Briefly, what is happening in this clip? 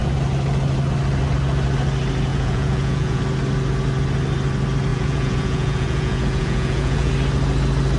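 Helicopter engine and rotor noise heard inside the cabin in flight: a loud, steady drone with a strong low hum.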